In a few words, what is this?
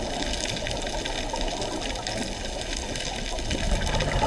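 water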